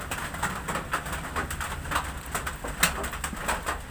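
Electric hair clipper with a number 2 guard running against the back of the head, a steady low hum with a fast crackle of clicks as it cuts through the hair.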